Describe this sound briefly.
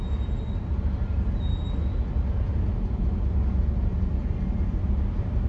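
Steady low rumble of road traffic and engine noise heard from inside a parked car.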